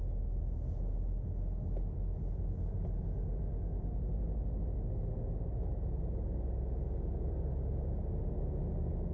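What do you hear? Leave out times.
Scania R450 lorry's 13-litre straight-six diesel running steadily, a low rumble heard from inside the cab.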